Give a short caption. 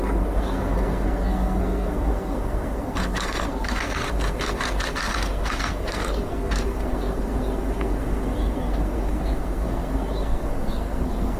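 Distant diesel locomotives of a Montana Rail Link freight train working across a trestle.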